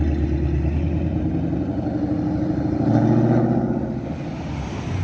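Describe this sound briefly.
Modified cars driving off one after another, engines accelerating with the note rising in pitch.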